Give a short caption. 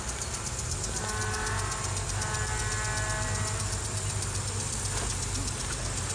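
Honey bees buzzing over an opened hive: a steady hum from the colony.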